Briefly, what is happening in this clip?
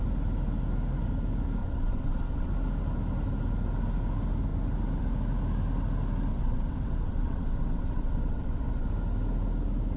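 Helicopter in flight: the steady, loud drone of the turbine and rotor.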